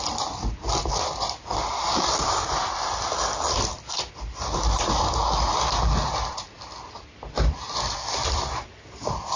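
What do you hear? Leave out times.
Graphite pencil points scratching across a large sheet of paper in several long drawn strokes, two pencils at once, with the paper crinkling. There are sharp clicks as the points come down.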